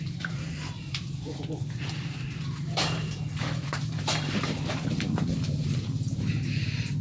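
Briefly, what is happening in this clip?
Footsteps along a dirt path through a banana grove, with scattered sharp snaps and clicks of twigs and dry leaves.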